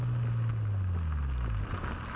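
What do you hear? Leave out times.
Nissan Skyline R34 GTT's turbocharged RB25 straight-six heard at the exhaust tip: the revs sink slowly as the car coasts.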